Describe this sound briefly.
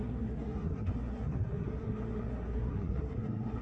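Caterpillar wheeled excavator's diesel engine running at a steady speed as the machine digs and swings, a constant drone that never changes in level.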